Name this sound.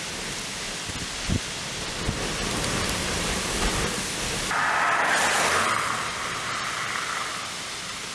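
wind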